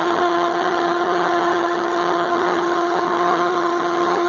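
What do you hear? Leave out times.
Diesel engine of a Valmet 603S wheeled feller buncher running steadily as the machine drives and turns, with a constant whine over the engine noise.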